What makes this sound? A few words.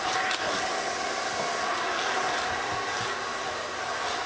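vacuum cleaner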